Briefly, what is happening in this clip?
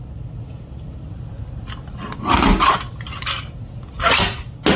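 Handling of a plastic paper trimmer while a strip of cardstock is trimmed.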